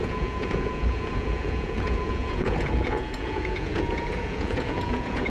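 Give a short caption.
Steady rumble and rattle of small wheels rolling over pavement, heard through a camera mounted low on the moving ride.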